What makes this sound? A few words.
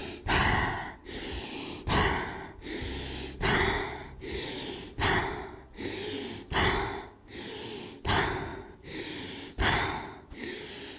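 breathing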